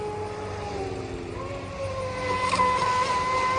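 Brushless TP Power 4050 2300 kV motor of an RC speedboat whining at full speed on a smaller propeller. Its pitch steps up about halfway in and then holds, and it grows louder toward the end.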